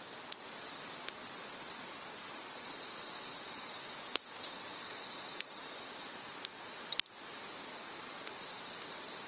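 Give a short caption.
Japanese cedar firewood burning in an open ground fire, crackling with scattered sharp pops and snaps.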